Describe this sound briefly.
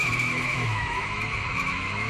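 Nissan Cefiro A31's swapped-in RB26DETT twin-turbo straight-six, heard from inside the cabin, revving up and down again and again as the car is drifted.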